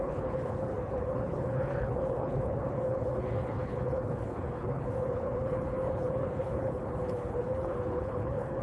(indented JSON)
{
  "title": "Wind singing in a metal fence.",
  "date": "2011-11-25 16:46:00",
  "description": "Wind is one of the perpetual features of the huge open space that is currently Tempelhof Airport. Plans are currently being drawn up for its re-development in the near future",
  "latitude": "52.48",
  "longitude": "13.40",
  "altitude": "41",
  "timezone": "Europe/Berlin"
}